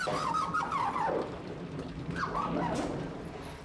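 Counterweighted sliding chalkboard panels pushed along their frame: a rolling rumble with wavering squeals from the runners. The squeals come in two stretches, the second about two and a half seconds in, and the sound fades out near the end.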